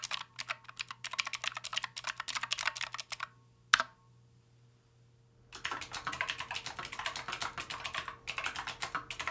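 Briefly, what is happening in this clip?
Fast, continuous typing on an IQUNIX M80 Purry Cat wireless mechanical keyboard, a dense run of key clacks.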